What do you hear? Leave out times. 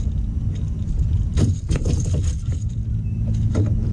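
Steady low wind rumble on the microphone and water lapping at a kayak hull, with scattered short knocks and rattles of rod and gear being handled aboard the kayak.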